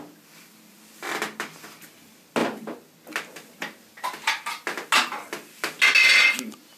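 Clattering and knocking of objects being handled and moved about: a string of separate sharp knocks and short rustles, with a longer, louder rustle about five and a half seconds in.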